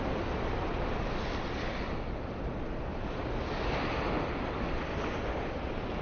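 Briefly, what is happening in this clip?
Surf washing onto a sandy beach.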